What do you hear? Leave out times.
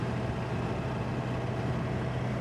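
Vehicle engine running steadily with road noise, heard from inside the cab while driving.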